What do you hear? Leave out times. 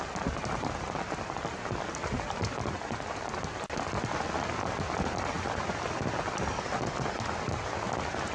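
Steady rain falling, with many separate drops landing as sharp ticks.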